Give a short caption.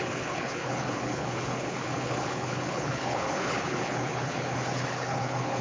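Matsuura MC-760V2 CNC vertical machining center milling under flood coolant: a steady machine hum with the hiss of coolant spraying over the cutter.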